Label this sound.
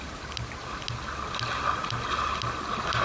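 clicking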